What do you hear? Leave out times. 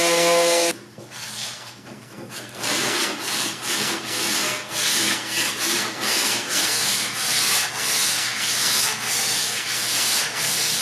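Electric random orbital sander running steadily with a hum and a hiss, sanding red oak.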